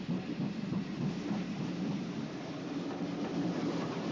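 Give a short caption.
Great Western 45XX prairie tank steam locomotive working a train away.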